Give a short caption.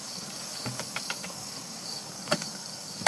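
Crickets chirping faintly and steadily in an even pulse, with a few sharp clicks and knocks in the later part.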